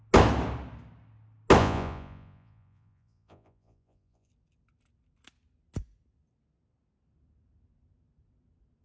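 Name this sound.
pistol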